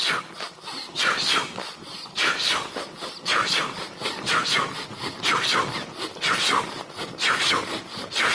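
A person exercising on his back in a shoulder-supported position, his legs working in the air. His breathing and the rustle of his clothing make short hissing, rustling bursts that come in pairs about once a second, in a steady rhythm.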